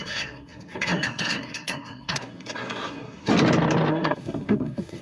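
Metal scraping and rubbing with knocks as packed dirt and chaff are cleaned out around a combine's straw-chopper knives. A louder rough scrape comes about three and a half seconds in.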